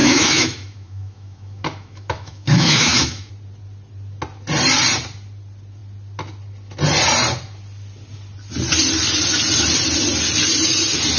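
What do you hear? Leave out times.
A sharpening stone being rubbed on a lapping plate to flatten it, a scraping sound. It starts with two stretches of continuous back-and-forth rubbing.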